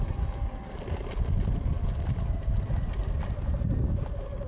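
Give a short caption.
Electric off-road bike being ridden over rough ground: a motor whine that rises and falls with speed over the rumble of tyres and wind.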